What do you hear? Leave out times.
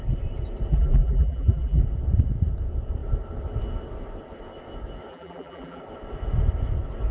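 Irregular low rumbling gusts of wind on the microphone over a faint steady hum from a distant diesel locomotive.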